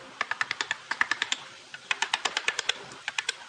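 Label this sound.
chisel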